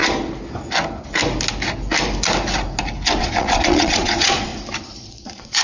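Metal prying tool scraping and clicking against a zinc sheet as a hardened swiftlet nest is levered off it. The clicks and scrapes are sharp and irregular, several a second, and ease off shortly before the end.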